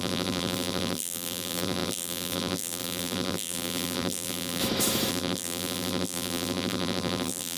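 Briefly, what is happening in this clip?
HVLP spray gun hissing as it sprays paint in short passes onto a steel wheel.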